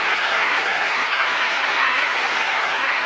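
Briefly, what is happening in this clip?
Audience applauding at a steady level.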